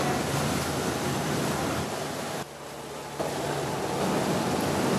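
Riverboat under way: a steady engine drone under the rush of its churning wake, with wind buffeting the microphone. The noise drops for under a second about halfway through, then returns.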